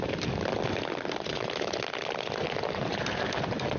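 Ice skate blades scraping and clicking on natural ice in a rapid, irregular stream, over a steady rush of wind.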